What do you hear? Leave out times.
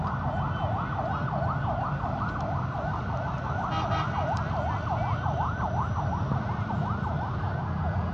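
A warbling siren sounds without a break.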